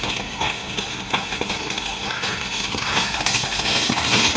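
A pair of Kambala racing buffaloes splashes through the flooded mud track, the splashing growing louder as they near, with people shouting.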